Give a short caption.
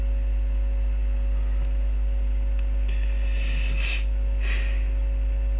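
Steady electrical mains hum and buzz in the recording, with a strong low drone and a few fixed higher tones over a faint hiss.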